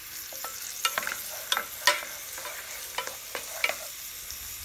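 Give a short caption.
Chopped garlic sizzling in hot oil in a pot as it is sautéed and stirred with a wooden spatula.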